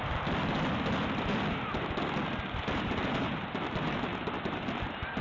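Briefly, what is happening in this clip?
Fireworks finale: aerial shells bursting in a rapid, unbroken barrage, very loud and dense with overlapping bangs.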